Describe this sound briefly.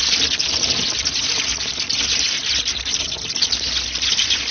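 Bat calls: a dense, continuous stream of high squeaks and clicks.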